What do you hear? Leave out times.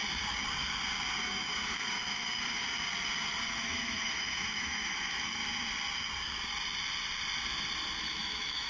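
Zip line trolley pulleys rolling along the steel cable, a steady whirring hiss with wind on the microphone.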